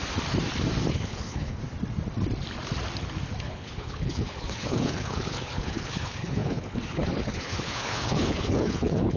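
Wind buffeting the microphone, with small waves washing and splashing in the shallows of a rocky shore.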